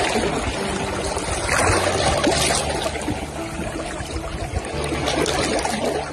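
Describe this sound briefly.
Small waves washing in over rocks at the water's edge.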